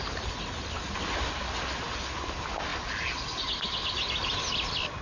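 A songbird singing, with a rapid high trill near the end over steady background noise, and two sharp clicks shortly before it.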